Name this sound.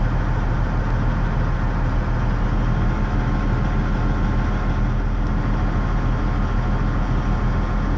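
diesel engine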